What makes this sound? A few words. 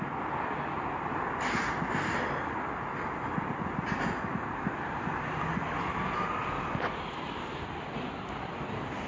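traffic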